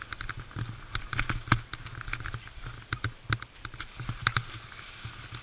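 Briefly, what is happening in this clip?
Mountain bike rolling fast over a leaf-strewn dirt trail: a steady rumble of tyres on the ground, with irregular rattles and knocks from the bike over bumps.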